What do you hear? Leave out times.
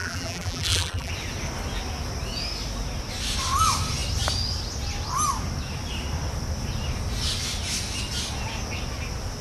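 Birds calling: short, sharp calls and chirps scattered throughout, over a steady high-pitched buzz.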